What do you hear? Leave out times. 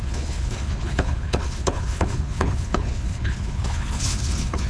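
Cleaver chopping cooked meat on a round wooden chopping block.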